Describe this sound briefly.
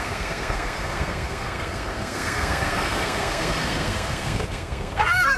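Ocean surf breaking and washing up a sandy beach.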